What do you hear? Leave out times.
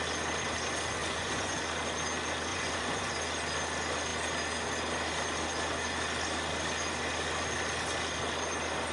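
Truck-mounted borewell drilling rig and its air compressor running steadily while drilling, a loud unbroken mechanical noise with a low hum and a steady high-pitched whine.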